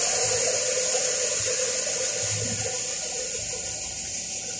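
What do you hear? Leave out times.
Pressurised R-410A refrigerant hissing out of an air-conditioner compressor that has burst after a ground fault, dying away steadily as the system empties.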